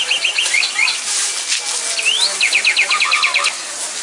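A small songbird singing in rapid trills of high chirps, about ten a second, with a quick rising whistle between the two trills.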